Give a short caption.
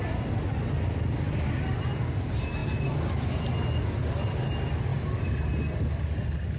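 Busy street traffic of motorbikes and scooters, heard from a moving bicycle, as a steady low rumble with a few short, faint high beeps.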